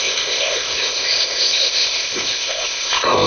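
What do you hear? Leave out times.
Wet rice sizzling as it goes into hot oil tempering in a pressure cooker.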